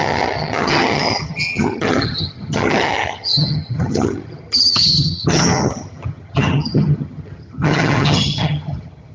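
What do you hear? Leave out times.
Squash rally: the ball struck by racquets and rebounding off the court walls, a run of about ten sharp, echoing hits, with short high squeaks between them.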